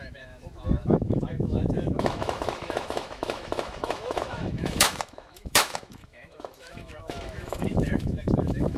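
Several pistol shots fired one at a time at an uneven pace, the two loudest coming close together a little past the middle.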